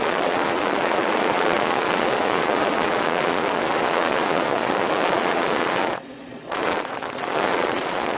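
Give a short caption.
Steady rush of airflow over an RC plane in flight, mixed with the steady run of its electric motors and propellers.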